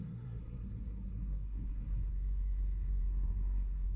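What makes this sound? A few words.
car engine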